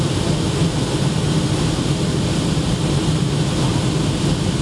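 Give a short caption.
Boeing 757 jet engine and airflow heard inside the cabin at a window seat beside the engine: a steady low drone with a rushing hiss above it, unchanging throughout.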